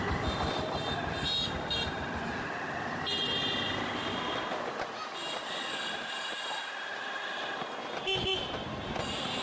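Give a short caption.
Busy street traffic heard from a moving motorbike: horns honking again and again from the surrounding vehicles over a low engine rumble.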